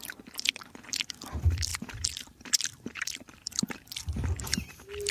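Kitten chewing and licking soft wet cat food: quick, irregular wet smacks and clicks of its mouth and tongue, several a second, with a few low bumps.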